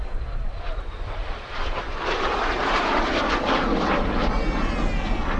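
MiG-17F jet fighter's single Klimov VK-1F turbojet roaring as the jet makes a low pass, swelling about two seconds in and holding loud, its pitch falling near the end as it goes by.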